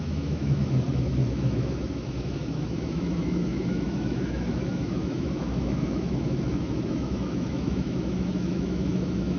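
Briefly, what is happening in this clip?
Drive motor and gearing of a Tacchi FTC 120 heavy-duty roll lathe running, probably the powered tailstock drive, with a steady low mechanical hum and rumble.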